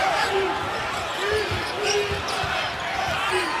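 Arena crowd noise, with a basketball dribbled on the hardwood court making scattered low thuds.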